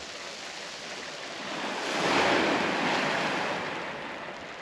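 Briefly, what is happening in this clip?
Small waves breaking on a shingle beach and washing back over the pebbles.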